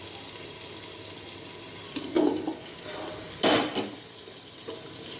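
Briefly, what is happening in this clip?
Metal spatula clinking and scraping against the wok and the pressure cooker as the leftover cooking oil is scraped in over a low sizzle.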